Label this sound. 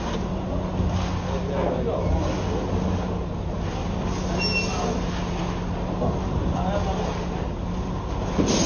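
hammer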